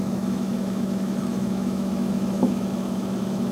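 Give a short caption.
Steady low hum of room tone, one even pitch with faint overtones.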